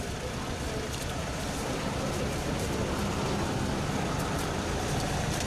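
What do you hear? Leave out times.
Road traffic noise.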